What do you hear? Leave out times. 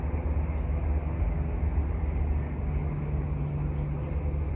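Steady low hum and rumble, like a distant engine, with a few faint high bird chirps.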